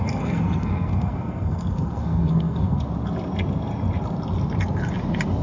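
Close-up chewing and biting of a forkful of a Chipotle rice-and-lettuce bowl, with scattered small mouth clicks and smacks over a steady low hum.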